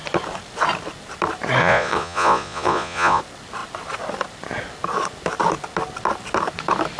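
A utensil clicking and scraping against a bowl as powdered egg and water are stirred together by hand. The clicks are sharp and irregular, and they come faster and louder toward the end.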